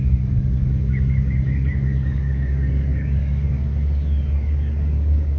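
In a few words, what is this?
bird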